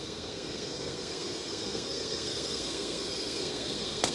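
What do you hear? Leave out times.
Small portable LPG cylinder-top gas burner hissing steadily as rotis are cooked on it, with a few sharp metal clinks of utensils spread through.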